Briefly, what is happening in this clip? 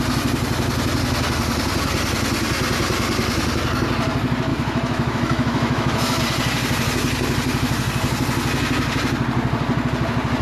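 Homemade engine-driven circular saw running steadily while its blade rips firewood logs lengthwise.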